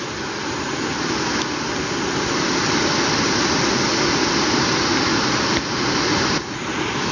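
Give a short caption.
Creek in flood rushing over rock slabs as whitewater rapids: a loud, steady rush of water.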